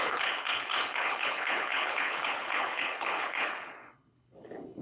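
Audience applauding, with claps landing in a steady beat about four times a second. It dies away about four seconds in.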